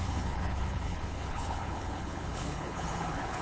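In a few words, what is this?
shop vacuum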